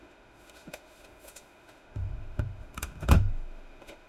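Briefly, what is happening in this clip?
A sports card being fitted into a clear hard plastic holder.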